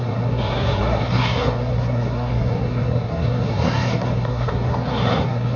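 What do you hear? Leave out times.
Engine of a JLG telehandler running steadily at a low, even pitch.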